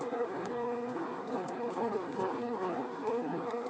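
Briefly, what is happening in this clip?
RIDGID 535 pipe-threading machine running steadily.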